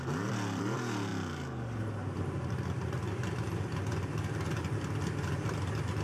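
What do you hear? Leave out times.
Small-block V8 of a Chevrolet 4x4 pickup pulling a sled under full load.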